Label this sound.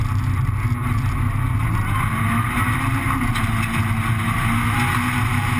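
rally car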